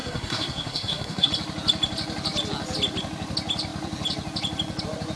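A small engine running steadily with a fast, even low chugging.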